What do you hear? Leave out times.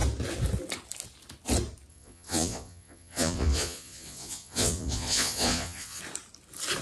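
Hands squeezing and pressing a large mass of slime.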